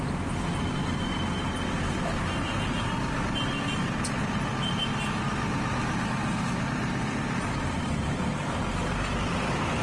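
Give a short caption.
Diesel bus engine and road noise heard from inside the moving bus's cabin, a steady drone whose engine note shifts up and down a few times as it drives through traffic.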